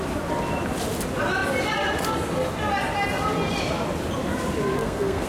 Train station - ambiance - quiet french walla - line for tickets
Early morning in a train station.
Waiting in a line for sanning tickets and access the train platform.
French walla.
people, scan, ambiance, walla, crowd, train, city, atmosphere, field-recording, departure, station, platform, ambient, rail, french, ambience